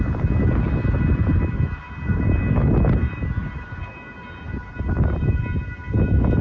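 Railroad crossing warning bells start ringing as the signals activate, several bells sounding together in steady tones. Heavy wind buffets the microphone.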